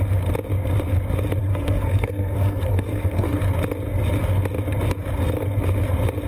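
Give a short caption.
Steady, loud low rumble of wind and road vibration on a seat-post-mounted GoPro Hero 2 while a bicycle rolls along pavement.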